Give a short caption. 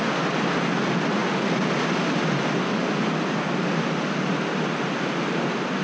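Steady wash of sea surf against the rocks, an even rushing noise with no breaks.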